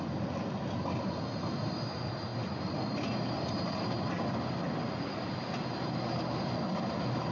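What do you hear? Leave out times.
Bombardier Flexity 2 low-floor tram passing close.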